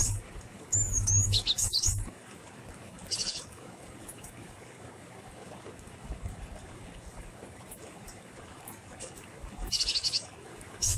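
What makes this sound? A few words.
tit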